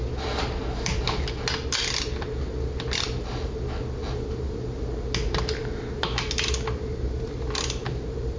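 Torque wrench ratcheting and clicking in short groups of sharp clicks, a few seconds apart, as the 10 mm bolts on a 700R4 transmission's auxiliary valve body and accumulator are torqued down to about 98 inch-pounds, over a steady low hum.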